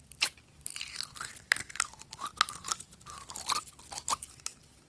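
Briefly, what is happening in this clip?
Store-bought pink glitter slime being squeezed and pulled out of a soft plastic raspberry-shaped container: a few sharp crackles and clicks.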